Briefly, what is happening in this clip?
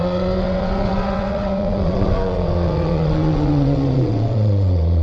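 Sport motorcycle engine.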